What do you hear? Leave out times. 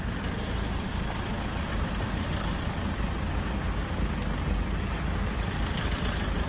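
Safari jeep engines idling: a steady low rumble.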